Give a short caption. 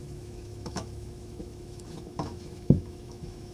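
Silicone spatula stirring cubed potatoes, carrots and cauliflower into a spiced gravy in a hot pan: soft scrapes and a few light knocks.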